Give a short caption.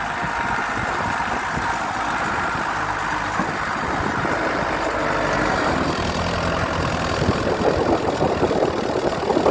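Iseki 6000 tractor's diesel engine running under load as its front-end loader digs into a dirt pile. The engine note shifts up and down as it works, with a few sharp knocks.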